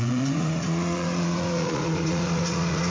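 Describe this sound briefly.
Rock crawler buggy's engine revving hard as it climbs a steep dirt and rock hill.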